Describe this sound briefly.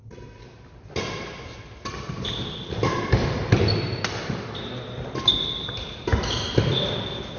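Badminton rally in a sports hall: rackets strike the shuttlecock at irregular intervals, with short squeaks of shoes on the wooden floor between hits, all echoing in the hall.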